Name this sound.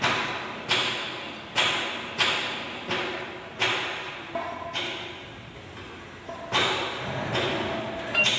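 hammer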